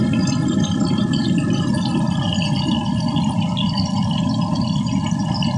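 Gas burner running steadily under a wok, a low even roar, with a light crackle of meat frying in oil.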